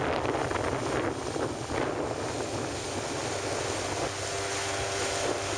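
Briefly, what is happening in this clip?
Small tiller-steered outboard motor running at a steady cruising speed, with strong wind buffeting the microphone.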